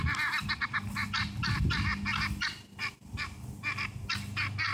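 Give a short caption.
A flock of guineafowl calling together.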